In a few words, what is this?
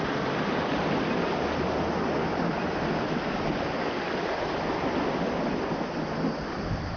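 river rapids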